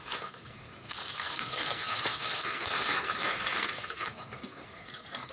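Footsteps crunching and rustling through dry leaf litter and undergrowth, with many small irregular crackles, over a steady high-pitched insect buzz that swells about half a second in.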